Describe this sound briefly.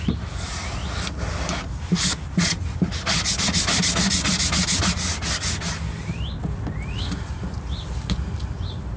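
A squeegee and paper rubbing over a vinyl decal's transfer tape on a golf cart's glossy plastic body in repeated scraping strokes, with paper crinkling and tape being peeled away. A few short rising squeaks and small clicks.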